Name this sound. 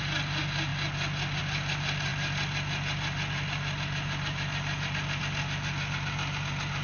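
car engine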